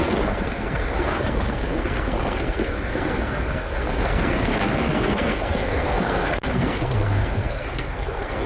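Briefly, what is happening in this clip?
Sea waves washing against a rocky shore, rising and falling in several surges.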